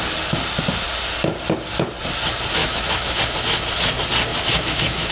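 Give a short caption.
Ground meat sizzling as it fries in oil in a pot, while an onion is rubbed back and forth on a flat metal hand grater held over the pot, giving a quick repeated rasping.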